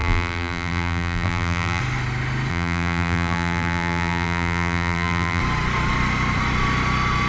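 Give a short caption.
Can-Am ATV engine running on a dirt trail, its pitch rising and falling as the throttle opens and eases off, with a few sharp thumps from the ride over bumps.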